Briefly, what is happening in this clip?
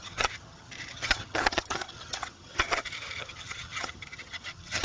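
Skateboard deck and wheels knocking and clacking on asphalt, a rapid irregular string of sharp clacks as the rider steps on, pops and lands the board during kickflip attempts.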